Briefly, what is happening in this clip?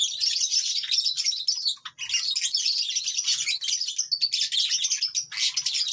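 A flock of Java sparrows chirping almost without a break, many short high calls overlapping, with a few brief pauses.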